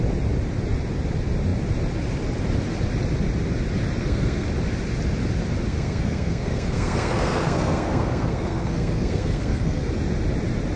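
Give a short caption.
Shallow ocean waves washing in and out over a pebble beach, water swirling and draining among the stones in a steady rush.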